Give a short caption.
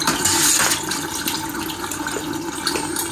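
Kitchen faucet running into a stainless steel sink while skinned squirrel carcasses are rinsed and handled under the water.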